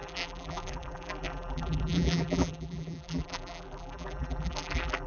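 Bicycle rolling along a paved trail, the bike squeaking and clicking in many short bursts, with wind buffeting the microphone in low rumbling gusts, strongest about one and a half to two and a half seconds in.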